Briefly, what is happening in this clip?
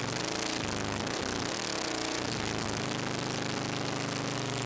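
Motorcycle engine running on the move, heard through a camera mounted low on the bike.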